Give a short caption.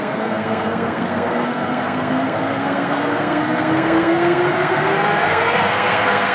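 American Pacemaker engine lathe running under power, the spindle and heavy 18-inch four-jaw chuck spinning. Its gear whine climbs slowly and steadily in pitch as the spindle speeds up, levels off.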